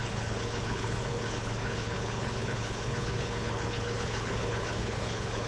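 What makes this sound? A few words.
tractor engine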